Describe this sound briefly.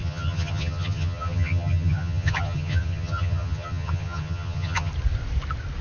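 Duckling peeping in short, repeated high chirps, with a few sharp clicks and a low rumble underneath.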